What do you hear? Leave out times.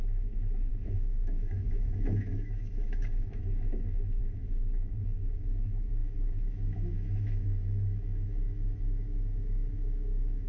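Jeep Wrangler JK's engine running steadily at low speed with a constant low rumble, with a few faint knocks along the way.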